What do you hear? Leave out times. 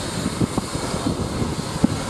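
Cessna Citation Excel's twin Pratt & Whitney PW500-series turbofans running at low taxi power: a steady jet hiss and whine, with irregular low rumbles underneath.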